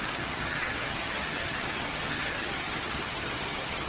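Steady outdoor background hiss, even and without any distinct event.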